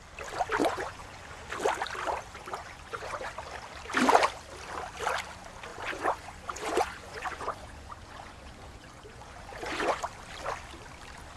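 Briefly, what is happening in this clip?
Water splashing.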